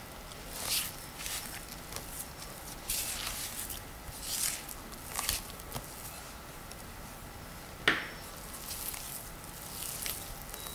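A spatula stirs flour and liquid in a glass bowl, then hands squish and knead the sticky pizza dough: soft, irregular scrapes and rustles, with one louder scrape against the glass about eight seconds in.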